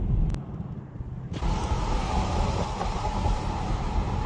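Car driving across a bridge: low road rumble, then about a second and a half in a sudden, louder rush of wind and tyre noise that holds steady.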